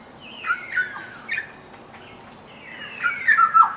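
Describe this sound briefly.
Grey butcherbird singing.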